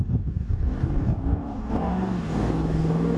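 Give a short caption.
Lifted pickup truck's engine pulling steadily through deep snow.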